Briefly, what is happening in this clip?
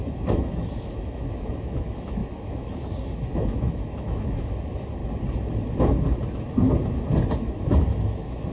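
Inside the cabin of an E751-series electric express train pulling out of a station: a steady low rumble of wheels and running gear.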